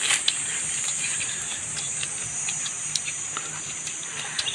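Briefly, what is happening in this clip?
Outdoor ambience: a steady high-pitched drone with short bird calls now and then, likely chickens clucking, and scattered small clicks from small fruits being handled and cut by hand.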